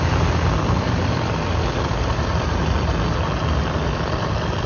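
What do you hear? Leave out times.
Radio-controlled scale crawler trucks driving over rough dirt and rocks.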